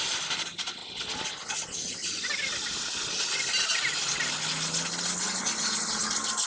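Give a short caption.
Oxy-fuel cutting torch hissing steadily as it cuts into the steel of a truck's rear axle housing, with a faint crackle of burning metal.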